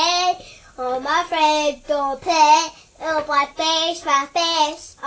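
A young child singing a tune: one long held note, then a string of short sung notes.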